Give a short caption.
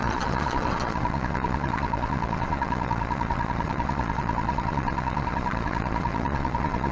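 Vintage stationary flywheel engines running steadily, one after another as the scene cuts.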